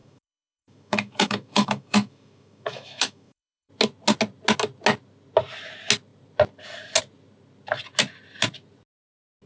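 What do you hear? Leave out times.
Small magnetic balls clicking sharply as they snap together, in quick clusters of clicks with short pauses between. Softer rattling of balls runs among some of the clusters.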